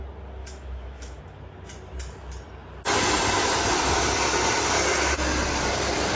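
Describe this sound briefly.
A low rumble.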